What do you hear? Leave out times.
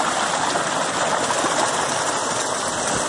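Small forest stream splashing down little cascades over rocks.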